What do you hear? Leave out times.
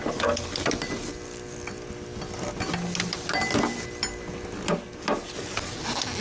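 Torque wrench ratcheting and clicking as the water pump bolts on a Volvo 850's engine are tightened in turn to 15 ft-lb: scattered sharp metal clicks, some in quick pairs, over a faint steady hum.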